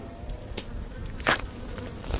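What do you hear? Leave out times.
A buzzing insect holds a steady hum throughout.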